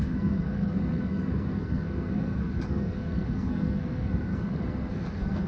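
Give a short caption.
Steady low cabin drone of a parked Boeing 737-700 airliner, with a few faint steady whining tones above it and a few small clicks.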